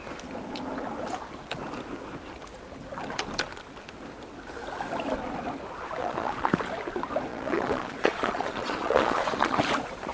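Water in a shallow stream splashing and trickling, with scattered light clicks and knocks.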